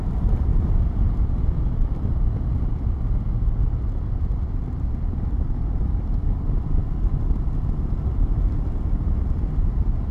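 Wind noise inside a closed-visor motorcycle helmet while riding a Honda CB500X at about 100 km/h behind the stock windscreen with a clip-on extension. It is a steady, heavy low rumble of air with a fluttering level.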